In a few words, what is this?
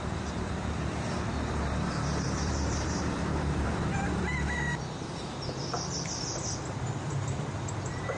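rooster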